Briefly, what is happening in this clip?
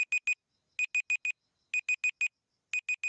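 Countdown-timer beeping like an alarm clock.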